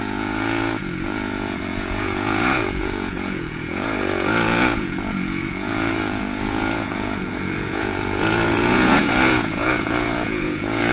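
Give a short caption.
Honda CRF250 dirt bike's single-cylinder four-stroke engine being ridden off-road, its pitch rising and falling again and again as the throttle is worked. Occasional knocks and rattles come through.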